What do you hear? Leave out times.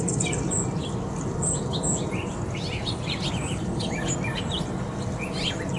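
Several songbirds chirping and calling, many short chirps and trills overlapping, over a steady low background rumble.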